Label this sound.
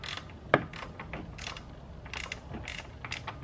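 ratchet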